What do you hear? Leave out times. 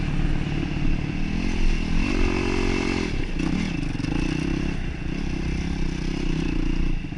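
Yamaha YFZ450R sport quad's single-cylinder four-stroke engine, heard from on board while it is ridden, the revs rising and falling again and again with the throttle, over rattling and scraping from the machine crossing rough ground.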